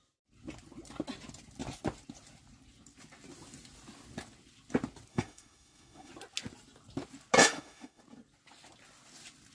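Wood fire crackling and popping under a large cooking pot, with irregular sharp snaps over a low rustle, and one louder knock about seven and a half seconds in.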